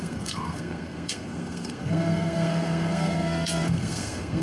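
Hyrel Hydra 3D printer's motors running with a steady, even-pitched hum as the syringe dispensing head moves. The hum starts about two seconds in, stops briefly and picks up again near the end, after a few light clicks.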